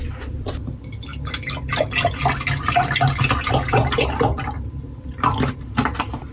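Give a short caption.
Milk glugging out of a carton into a glass.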